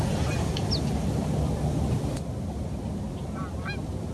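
Geese honking faintly a few times about three and a half seconds in, over a steady low rumble.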